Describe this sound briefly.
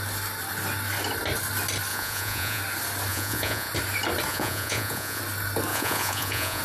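Wooden spoon stirring thick, reduced milk in a stainless steel saucepan, knocking and scraping against the pan in irregular short taps, over a steady low hum. The milk is cooking down toward palkova consistency.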